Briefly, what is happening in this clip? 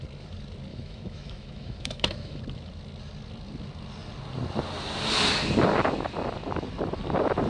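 Wind rumbling and buffeting on a bicycle-mounted camera's microphone while riding.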